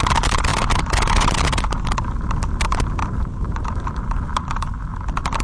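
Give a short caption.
Loud continuous rattling and rush of wind from a shaking, vehicle-mounted camera riding down a rough gravel track.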